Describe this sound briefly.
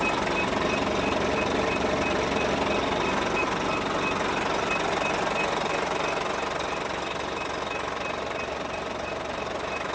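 UD Quon truck's diesel engine idling with a steady clatter, fading gradually as the listener moves away from the engine bay.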